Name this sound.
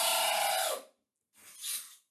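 power drill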